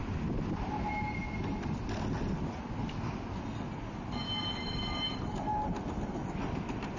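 CAF Urbos 3 tram approaching on street track, a steady low rumble that grows as it draws near, with a brief high-pitched ringing tone lasting about a second, about four and a half seconds in.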